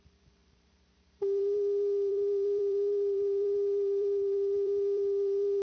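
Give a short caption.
Videotape leader between broadcast segments.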